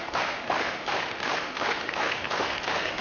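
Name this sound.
clapping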